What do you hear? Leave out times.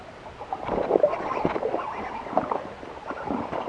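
Water splashing in irregular bursts from a lure hitting the water and a hooked largemouth bass thrashing at the surface.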